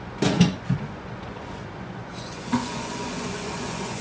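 A few sharp clattering knocks in the first second, then from about halfway in a steady hiss of steam from lidded pots boiling on the stove.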